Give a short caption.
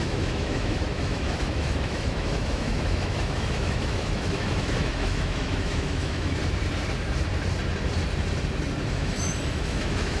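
Freight cars of a long mixed freight train (tank cars, covered hoppers and boxcars) rolling past at a decent speed: a steady loud rumble with the clickety-clack of wheels over rail joints.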